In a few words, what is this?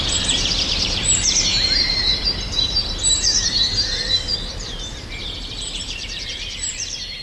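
birds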